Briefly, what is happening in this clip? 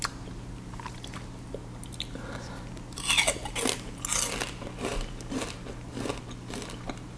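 Close-miked chewing of raw peeled sugarcane: crisp, juicy crunches of the fibrous cane.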